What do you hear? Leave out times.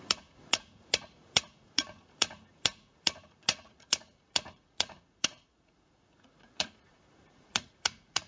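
Hammer striking a steel socket extension bar to drive a centreboard pivot bolt out of its bushing in a strap held in a vise.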